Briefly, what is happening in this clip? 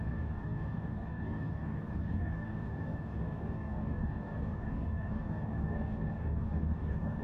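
Shigaraki Kohgen Railway SKR310-series diesel railcar SKR311 running along the line: a steady, heavy low rumble of engine and wheels, with a thin, steady high whine running through it.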